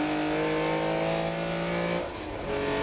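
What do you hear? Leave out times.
Austin-Healey 3000's straight-six engine heard on board under full acceleration.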